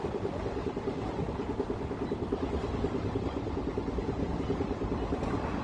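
Doon Express passenger train running on the line, heard from on board: a steady running noise of wheels on rails, growing slightly louder.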